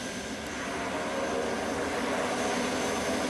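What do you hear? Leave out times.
The twin Pratt & Whitney PT6A-42 turboprop engines of a Beechcraft B200T Super King Air running as it taxis: a steady propeller hum under a high turbine whine.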